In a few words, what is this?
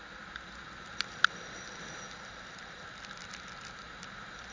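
vehicle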